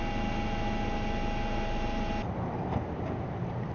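Steady engine and rotor noise from a helicopter, with several high whining tones over a hiss. About two and a half seconds in it cuts abruptly to a duller, lower outdoor rumble with a few faint ticks.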